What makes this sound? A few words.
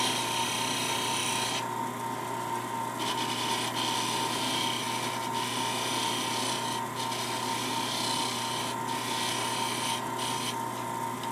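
wood lathe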